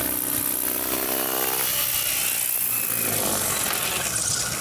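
Electric RC helicopter's motor and rotor whine, which stops about two seconds in. A rushing blade noise follows, with a few sharp ticks near the end as the helicopter settles on the runway during an autorotation landing.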